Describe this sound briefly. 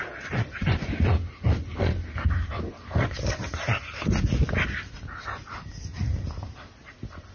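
English Bulldog puppy panting hard in irregular short bursts while nosing and digging into a plush dog bed to hide a bone.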